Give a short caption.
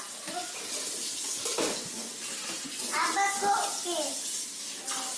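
Toddlers babbling in short bursts while handling a plastic toy coffee maker and its pot.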